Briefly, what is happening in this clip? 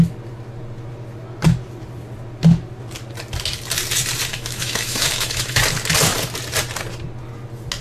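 Trading cards being handled and flipped through, with scattered sharp clicks of card edges, and two stretches of crinkling from a card pack's wrapper.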